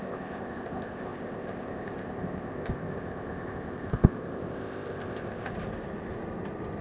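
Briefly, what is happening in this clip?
A motor running steadily, a hum of several even tones over a noisy wash that fades slowly, with a few sharp knocks here and there.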